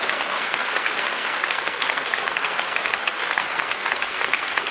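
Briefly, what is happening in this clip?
Concert hall audience applauding steadily, many hand claps blending into a dense, even patter.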